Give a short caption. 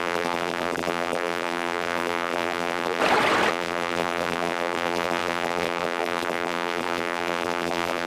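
Shallow stream running over rocks: a steady, even rush of flowing water.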